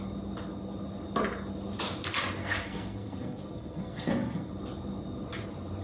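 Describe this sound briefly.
A whisk scraping and tapping against a mixing bowl as chocolate cake batter is scraped out into a metal baking pan.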